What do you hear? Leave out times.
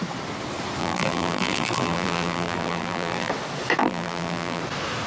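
Sharp wooden clicks and knocks from handling a wooden camp kitchen box and its smaller wooden spice box.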